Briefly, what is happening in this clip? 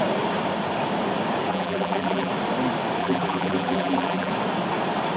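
Heavy rain falling steadily, an even hiss with no break or change.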